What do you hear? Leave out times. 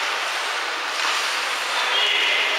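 Ice rink in play.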